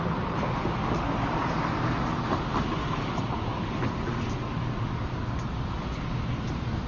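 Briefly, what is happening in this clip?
Steady low rumble of vehicle noise, with faint clicks throughout.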